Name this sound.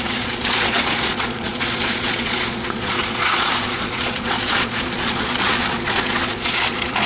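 bubble wrap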